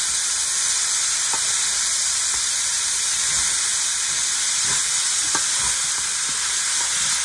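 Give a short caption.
Shredded cabbage sizzling as it fries in a stainless steel pot, with scattered clicks and scrapes of a wooden spatula against the pot as it is stirred.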